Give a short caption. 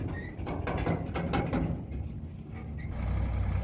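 Diesel engines of a JCB 3DX backhoe loader and farm tractors running steadily.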